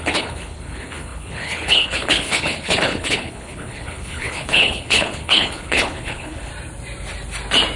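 Sneakers of two people exercising, stepping and landing on a concrete floor: clusters of sharp taps a few seconds apart.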